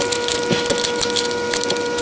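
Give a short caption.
Homemade octagon barrel twisty puzzle (a modded Rubik's cube with hand-cut, spray-painted plastic pieces) being turned through a solve.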